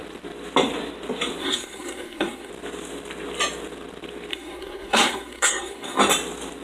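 Plate and fork clinking and knocking as supper dishes are handled and cleared from a wooden table: a few separate knocks, the loudest about five seconds in.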